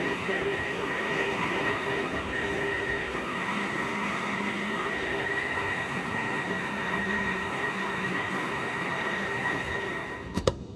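Countertop electric blender running steadily with a high whine as it blends liquid egg batter, winding down about ten seconds in, followed by a single sharp click.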